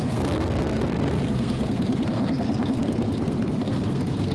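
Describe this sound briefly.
A procession of big touring motorcycles passing close by, many engines running at once in a loud, constant rumble.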